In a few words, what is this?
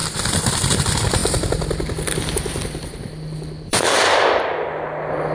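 gunshot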